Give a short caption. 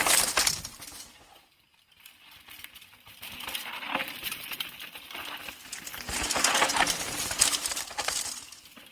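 Mountain bike riding down a rocky dirt trail: tyres crunching and skidding over loose gravel and rock, with clattering from the bike, in several surges that swell and fade.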